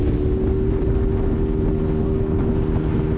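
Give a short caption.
Motorboat engine running at a steady speed, with wind buffeting the microphone.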